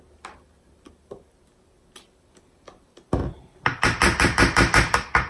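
A spatula knocking rapidly against metal hand-mixer beaters and a stainless steel mixing bowl, about six or seven sharp taps a second, starting about three and a half seconds in after a few faint clicks.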